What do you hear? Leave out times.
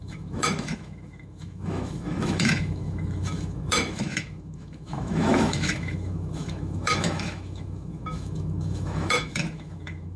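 Metal spoon clinking against a large ceramic bowl as a broccoli salad is stirred and tossed.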